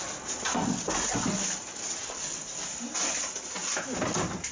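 Rustling and knocking from handling, in short bursts, with a few brief low vocal sounds mixed in.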